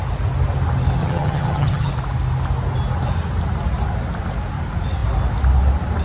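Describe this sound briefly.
Insects trilling steadily in one high, unbroken note, over a low rumble of wind on the microphone.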